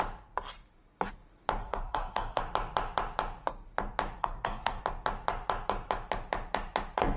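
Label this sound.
knife chopping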